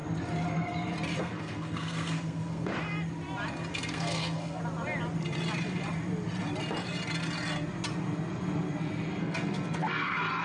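A steady low hum with people's voices over it, broken by a few short high-pitched cries.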